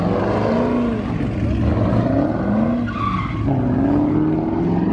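Chevrolet Camaro engine revving hard, its pitch rising and falling again and again, over the steady hiss of tyres skidding on the pavement during a burnout or donuts.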